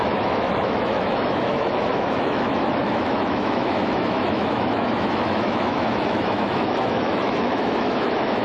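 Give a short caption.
RS-25 rocket engine, the former Space Shuttle main engine burning liquid hydrogen and liquid oxygen, firing in a static test: a loud, steady rushing noise that holds at one level without change.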